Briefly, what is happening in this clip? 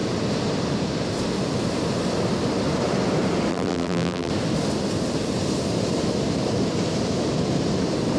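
Ocean surf.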